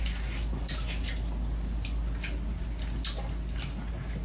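Pomelo segments being peeled apart and eaten by hand: a handful of small, scattered clicks over a low steady hum.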